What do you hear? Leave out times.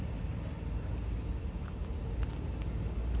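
A steady low rumble of a running vehicle engine.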